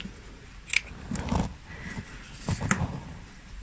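Small scissors snipping through a strand of acrylic yarn with one faint sharp click about a second in, followed by soft handling of the yarn and crocheted piece.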